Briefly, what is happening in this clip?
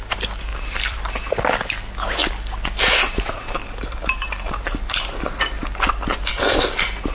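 Close-miked biting and wet chewing of a large steamed bun soaked in chili-oil sauce: irregular smacking, squelching mouth sounds over a steady low hum.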